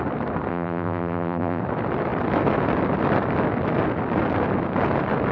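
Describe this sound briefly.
Wind noise on the microphone of a handlebar-mounted action camera on a fast-moving bicycle.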